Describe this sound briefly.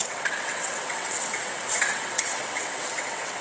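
Class 57 diesel locomotive's EMD two-stroke engine running with a steady hum.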